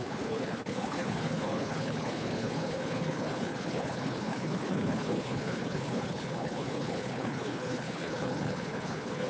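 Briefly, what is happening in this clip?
A river boat's engine running steadily under way, a droning hum with a held tone, over the rush of wake water churning along the hull.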